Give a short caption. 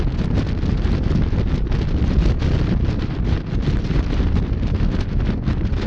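Steady, loud wind buffeting on the microphone of a motorcycle moving at road speed, with the motorcycle's engine and tyre noise underneath.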